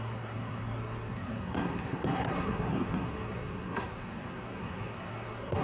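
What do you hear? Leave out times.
Aerial firework shells bursting: about ten sharp bangs, several coming in quick pairs, each trailing off in an echo. The first bang has the longest rumbling tail.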